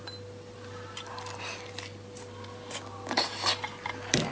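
Close-miked eating sounds from a small porcelain bowl: faint handling rustles, then a few short, sharp sips and slurps at the bowl's rim from about three seconds in. A steady low hum runs underneath.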